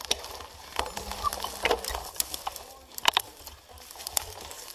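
Dry twigs and fallen branches snapping and cracking under mountain-bike tyres in brushwood, several sharp cracks with the loudest about three seconds in, over a steady low rumble.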